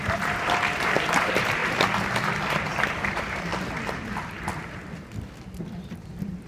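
Audience clapping, loudest for the first three seconds or so and then dying away.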